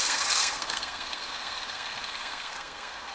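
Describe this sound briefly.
Shimano Alfine 8 (SG-S501) planetary internal gear hub in its top, 8th gear, whirring as the pedals are turned by hand and the rear wheel spins, heard from right beside the hub. It runs on its original factory grease, which gives a dull, viscous-sounding whir rather than a ringing one.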